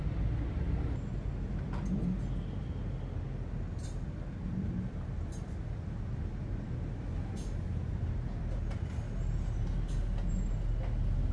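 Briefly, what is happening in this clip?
Street traffic running close by.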